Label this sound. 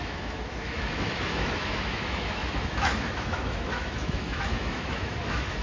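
tram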